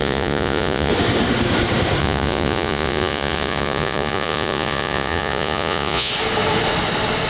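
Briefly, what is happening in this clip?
Yamanote Line electric commuter trains running on the rails in a steady rumble. Several motor whines rise in pitch as trains gather speed.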